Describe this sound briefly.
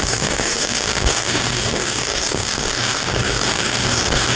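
MIG (GMAW) welding arc running 0.035-inch ER70S-6 wire on steel: a steady, dense crackling sizzle during one continuous bead.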